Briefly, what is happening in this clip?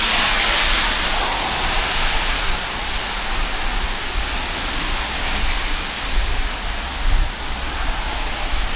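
Steady rain on a city street with the hiss of traffic on wet asphalt.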